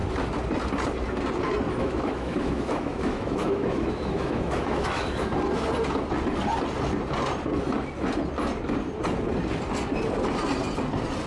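Wooden passenger coaches rolling slowly past, their wheels clacking irregularly over the rail joints above a steady low rumble.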